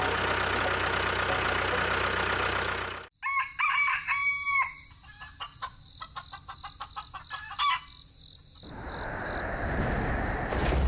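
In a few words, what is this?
chicken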